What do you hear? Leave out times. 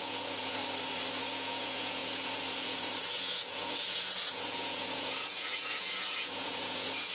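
Belt grinder running with a steady motor hum while its abrasive belt sands and shapes a wooden axe handle, a scratchy hiss that swells and eases from one pass to the next.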